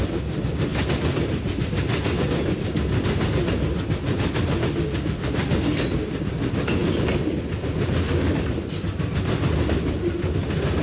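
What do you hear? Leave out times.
Freight train of covered hopper cars and boxcars rolling past close by: a steady low rumble with the regular clickety-clack of steel wheels on the rails.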